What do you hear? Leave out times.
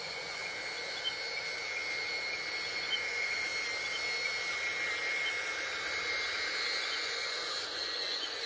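Amewi RC excavator's electric motors whining steadily as it moves, the pitch stepping up or down a few times.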